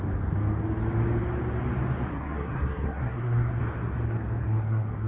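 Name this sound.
traffic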